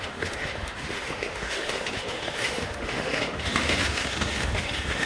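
Kick scooter wheels rolling over rough, cracked asphalt: a steady rough rumble with scattered faint clicks, a little louder in the second half.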